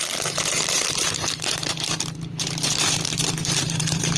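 Plastic jewellery packet crinkling and rustling as hands open it, in two stretches with a short pause a little past the middle, over a faint steady low hum.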